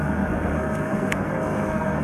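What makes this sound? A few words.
diesel engine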